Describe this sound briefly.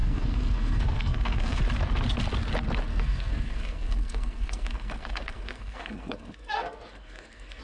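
Wind rumbling on the microphone of a mountain bike rider's camera, with the bike clattering and rattling over the forest trail.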